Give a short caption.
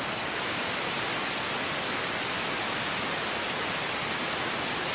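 Steady, unchanging hiss like static or white noise, with no rise, fall or rhythm.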